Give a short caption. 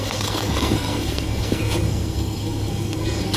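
Steel spoon scooping custard powder out of its packet and tipping it into a glass bowl.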